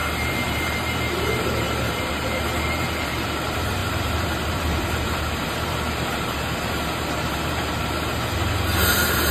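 Bench brake lathe running steadily, spinning a brake rotor with a low hum. About nine seconds in a louder hiss sets in as the cutting bit begins scratching the rotor's surface.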